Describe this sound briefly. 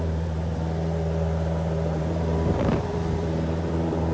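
Cessna F152's four-cylinder piston engine and propeller droning steadily, heard from inside the cabin in flight.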